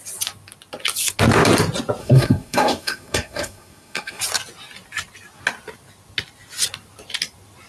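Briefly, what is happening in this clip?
Oracle cards being handled and flipped through: scattered light clicks and taps.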